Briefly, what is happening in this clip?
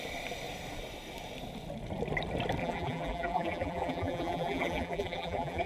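Scuba diver breathing through a regulator underwater.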